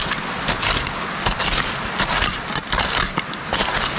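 A spade being driven into loose soil mixed with old dump rubbish, giving a run of irregular short scraping and crunching strokes.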